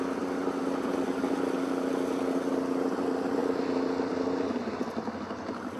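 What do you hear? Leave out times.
Outboard motor of an inflatable boat running steadily, a constant engine hum over motor and water noise.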